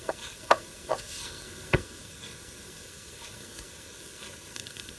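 Four small clicks and knocks within the first two seconds, the last the loudest, as a glass nail polish bottle is uncapped and handled on a wooden tabletop; then near silence.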